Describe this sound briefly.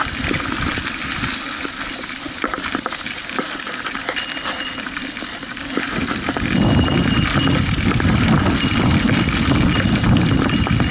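Mountain bike riding noise heard from a camera on the rider: tyres running over a leaf-strewn dirt trail, with the bike rattling and clicking over bumps.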